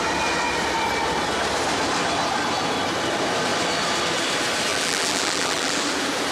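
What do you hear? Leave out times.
Freight train passing close by: the steady noise of steel wheels rolling on rail as a string of autorack cars goes by.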